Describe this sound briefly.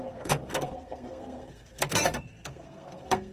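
Williams Fun Fest electromechanical pinball machine working after a coin drop.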